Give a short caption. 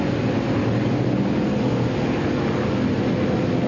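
Boat engines running steadily under wind and water noise.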